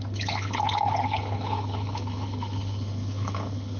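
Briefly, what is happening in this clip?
Knocks and clinks of a bottle and glass being handled.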